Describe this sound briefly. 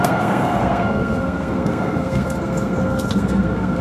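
Cabin running noise of an E5 series Shinkansen travelling at speed: a steady rush and rumble with faint steady whine tones and a few sharp clicks.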